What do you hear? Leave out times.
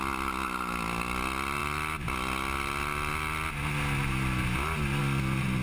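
Yamaha WR250F single-cylinder four-stroke engine driving a go-kart, heard on board. Its revs climb and fall again and again as the kart laps the track.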